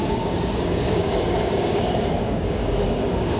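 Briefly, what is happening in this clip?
SEPTA Market–Frankford Line M4 rapid-transit train running along the elevated platform: steady rumble of steel wheels on rails.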